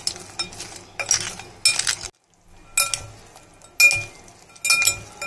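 Metal fork and spoon tossing noodles and shredded cabbage in a glass mixing bowl, with a soft rustle of stirring. About five times the utensils clink against the glass with a short ring.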